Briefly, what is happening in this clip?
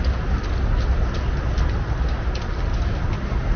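Steady low rumble of distant city traffic, with faint light ticks and crackles scattered through it.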